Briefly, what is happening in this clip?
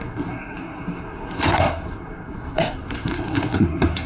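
Irregular light clicks and taps, like typing.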